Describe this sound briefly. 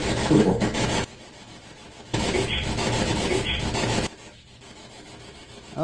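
Spirit box radio sweeping through stations, letting out two loud bursts of static, each cut off abruptly, with faint fragments of voices in the noise.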